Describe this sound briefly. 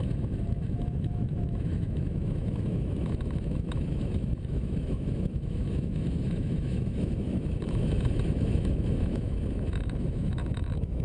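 Steady rush of wind buffeting the microphone of a camera mounted on a hang glider in flight.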